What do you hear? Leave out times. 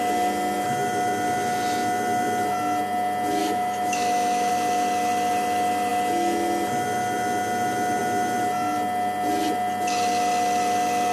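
CNC-converted Optimum 180x300 mini lathe running a threading cycle: a steady hum and whine from the turning spindle, with the stepper motors buzzing in tones that step up and down as the axes move.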